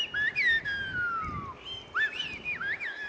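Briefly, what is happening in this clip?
Silbo Gomero, the whistled language of La Gomera: a man whistles, hand at his mouth, a series of about six phrases with pauses between them. Each phrase is a few short notes or a sharp upward sweep, most ending in a long falling glide.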